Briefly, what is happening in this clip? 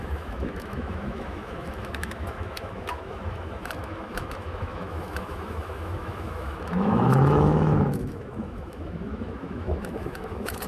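Wind buffeting the microphone and road rumble while riding along a city street in traffic, with scattered rattles and clicks.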